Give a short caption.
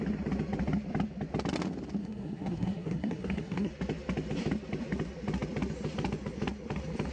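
Carburetted Harley-Davidson Sportster XL1200's 1200 cc V-twin engine running steadily at idle, heard through a handmade 2-into-2 fishtail full exhaust.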